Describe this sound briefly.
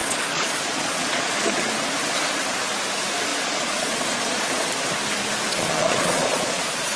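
Steady rushing hiss of fast-flowing floodwater over a creek crossing.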